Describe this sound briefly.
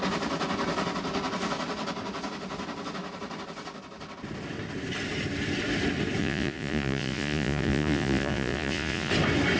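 LB&SCR A1X Terrier 0-6-0 tank steam locomotive running along the line.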